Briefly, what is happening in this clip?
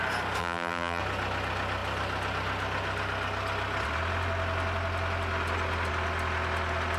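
Caterpillar backhoe loader's diesel engine running steadily.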